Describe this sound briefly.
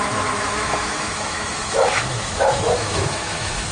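DJI Mavic Pro quadcopter flying, its propellers giving a steady buzzing hum.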